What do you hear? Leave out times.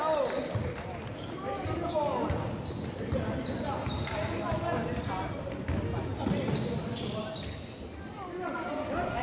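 Voices calling out in a school gymnasium during a basketball game, with a basketball bouncing on the hardwood court. The sound carries the echo of the hall.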